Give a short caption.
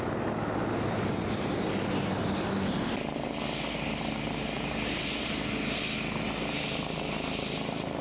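Helicopter turbine and rotor noise from a Eurocopter Écureuil flying low overhead, its high turbine whine dropping in pitch as it passes.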